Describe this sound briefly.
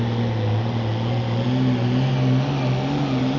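Turbocharged diesel engine of an International Harvester pulling tractor at full throttle under load, pulling a weight-transfer sled.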